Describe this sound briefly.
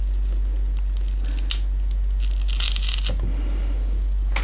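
An iPhone 5C battery being prised out with a plastic pry tool.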